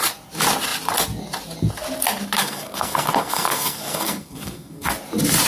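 Irregular rustling, crinkling and sharp clicks of paper pattern pieces being handled on a worktable.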